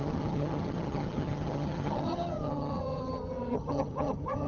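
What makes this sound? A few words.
motorcycle engine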